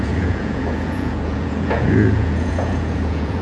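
A motor running with a steady low hum, with faint voices in the background.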